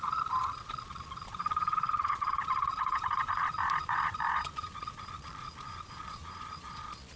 水上巷, 南投縣埔里鎮桃米里 - Frogs chirping
Prior to the recording and live sound of frogs
Zoom H2n MS+XY
Puli Township, 水上巷, 23 March 2016